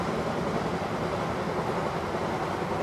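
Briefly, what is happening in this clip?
A Cass Scenic Railroad train rolling along the track: a steady noise of wheels on rails that slowly fades as the train moves away.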